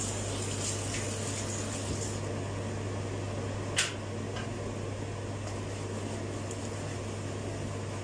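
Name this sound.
tap water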